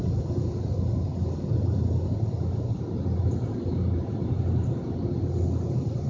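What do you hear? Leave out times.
Ryko Voyager II automatic car wash working on the car, heard from inside the cabin: a steady low rumble with a hiss of wash noise over it.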